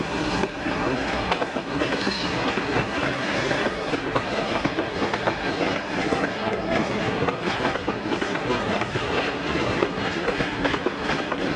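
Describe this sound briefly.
Loaded railway tank cars of a departing freight train rolling past at close range, their wheels clacking steadily over the rail joints, the clacks coming quicker later on as the train gathers speed.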